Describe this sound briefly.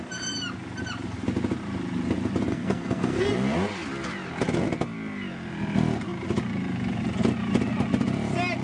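Trials motorcycle engine blipped and revved in short bursts as the rider works the bike over rocks.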